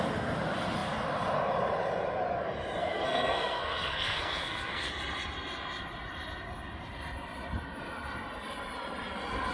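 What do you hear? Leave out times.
Radio-controlled model jet's turbine engine whining steadily at idle.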